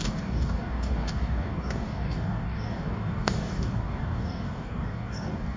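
Hands working stony soil: scattered sharp clicks of small stones knocking together, the loudest about three seconds in, over a low steady rumble, with faint short high chirps.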